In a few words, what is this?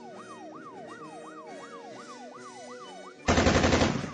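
siren; machine gun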